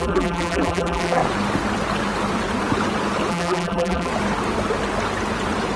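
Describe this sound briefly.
Steady rushing of a river's running water.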